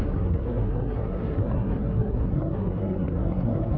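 Stock Yamaha C40 two-stroke outboard motor running steadily as the speedboat moves under way, heard from aboard with wind on the microphone.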